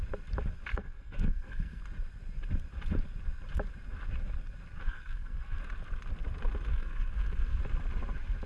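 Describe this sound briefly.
Mountain bike descending a dirt singletrack: tyres rumbling over the trail with frequent rattles and knocks from the bike over bumps, and wind buffeting the microphone.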